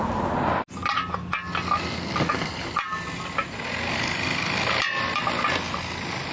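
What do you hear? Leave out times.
Small metallic clinks and scrapes of an open-end wrench working the nuts on a lamp post's base bolts, coming in short clusters with abrupt breaks between them.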